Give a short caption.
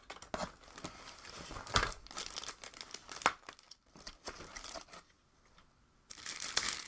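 Packaging being handled while a toy blaster is unboxed: plastic crinkling and tearing, with scattered clicks and knocks.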